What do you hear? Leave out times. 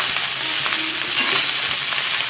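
Chicken fried rice sizzling in a black wok on high flame while a perforated metal spatula stirs and tosses it fast, scraping against the pan in quick, irregular strokes over a steady hiss.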